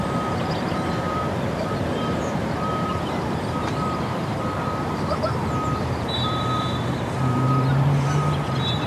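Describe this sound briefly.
A vehicle's reversing alarm beeping at an even rate, one steady pitch, over the low rumble of its engine.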